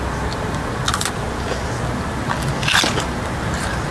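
Someone biting and chewing a sweet sesame seed snack bar: a few brief crunches, two close together about a second in and a louder one about three seconds in.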